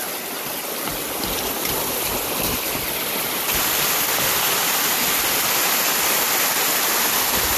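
Creek water rushing steadily over rocks, growing louder a little under four seconds in.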